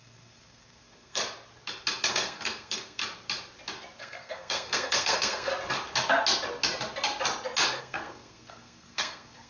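A run of sharp clicks and taps, several a second, played on toy instruments as part of an experimental piece. The taps start about a second in, grow thickest in the middle and stop, with one last tap near the end, over a faint low hum.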